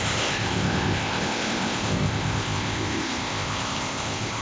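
Underfloor diesel engine of a Class 142 Pacer railcar idling at the platform: a steady low hum under an even mechanical rumble.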